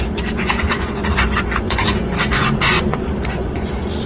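Paper rustling and scraping as a coloring book's page is turned by hand and smoothed flat: a run of faint, crisp scratches, loudest about two to three seconds in.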